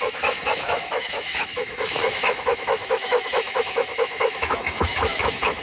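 Redbone coonhound panting fast and evenly, about five breaths a second, a hot dog catching its breath.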